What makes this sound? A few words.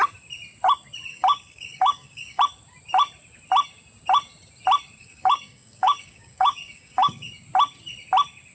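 bird call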